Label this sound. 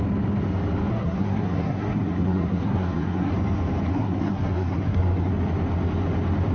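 train horn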